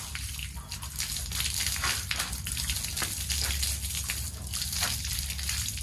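Water splashing and dripping while a fixed-gear bicycle is washed by hand, with many small irregular splashes and knocks.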